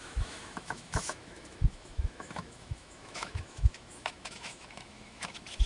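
Sparse light clicks and a few dull knocks from a small Keihin carburetor and its float pivot pin being handled and checked on a work surface.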